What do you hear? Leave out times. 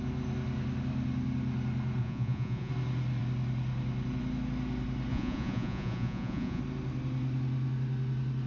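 Small petrol engines of lawn equipment running steadily with a strong low hum.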